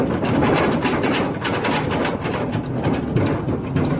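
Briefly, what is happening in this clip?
Mine train cars rattling and clattering steadily over the rails in a tunnel, a dense run of knocks and jolts from the bumpy ride.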